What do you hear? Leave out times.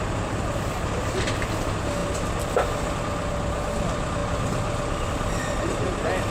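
Steady low rumble of vehicle traffic.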